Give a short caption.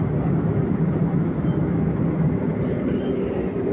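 Steady engine and road noise inside the cab of a mobile crane truck travelling along a paved road: an even, loud rumble that holds without change.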